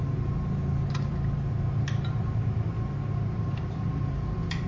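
About five short sharp clicks and taps of metal and plastic, the last the loudest, as a Cooler Master Hyper T4 tower cooler is positioned on the CPU and its mounting clip handled, over a steady low hum.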